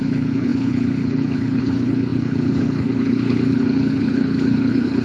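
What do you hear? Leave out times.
A steady, low mechanical drone with a strong hum, slowly growing louder.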